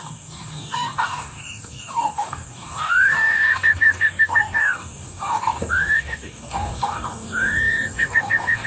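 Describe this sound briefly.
Farmyard poultry flock of chickens, roosters and turkeys calling.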